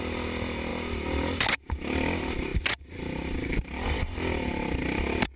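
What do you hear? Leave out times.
Dirt bike engine heard from the rider's helmet.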